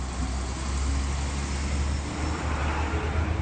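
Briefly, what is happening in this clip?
Network Rail Windhoff MPV track-cleaning unit running past at close range.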